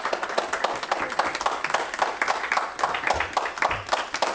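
Congregation applauding: many hands clapping in a steady dense patter.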